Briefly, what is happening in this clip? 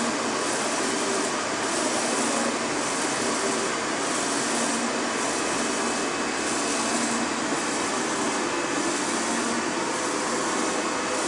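Large flatbed UV printer running while printing a plastic sheet.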